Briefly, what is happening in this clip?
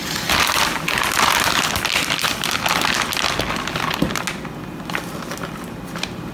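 Plastic bag of shredded cheese crinkling as it is handled, in two spells.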